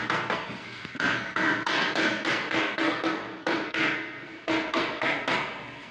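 Soft-faced mallet tapping a glazing bead into the top of a uPVC fixed window frame, a run of quick sharp knocks, about three or four a second, in short bursts with brief pauses, each with a short plasticky ring. The beads are being knocked home to hold the glass in place.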